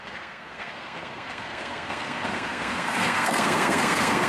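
Hyundai Rotem HRCS2 high-speed electric train approaching at speed. Its rushing noise grows steadily louder, then jumps sharply and stays loud as it passes close by, about three seconds in.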